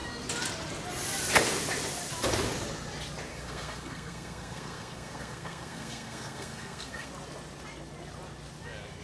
Metro trip from Republique to Rambuteau, Paris
Metro trip from Republique to Rambuteau. Some wind. Binaural recording.
Paris, France, September 2010